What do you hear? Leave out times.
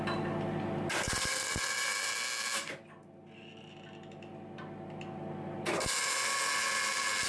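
MIG welder welding a piece into the worn bearing race of a tractor fuzee arm.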